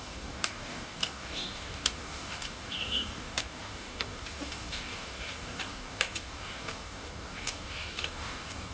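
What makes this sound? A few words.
bird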